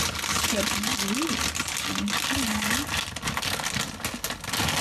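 Plastic snack bag crinkling and crackling as it is handled and pushed into another bag, with a few short hummed vocal sounds in the middle.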